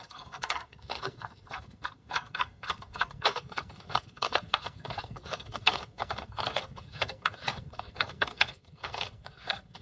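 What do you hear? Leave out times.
Plastic fittings clicking and knocking in quick, irregular succession as a pressure relief valve is screwed by hand onto an electric water heater's plastic water inlet.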